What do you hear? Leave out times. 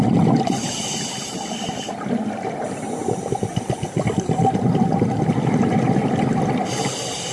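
Scuba diver breathing through a regulator underwater: short hissing inhalations alternate with longer rumbling bursts of exhaled bubbles, about four breaths, over a steady faint hum.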